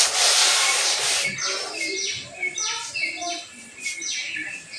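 A chalkboard duster wiping a blackboard, a brushing hiss for about a second and a half. Then a small bird calls a series of short, high, falling chirps.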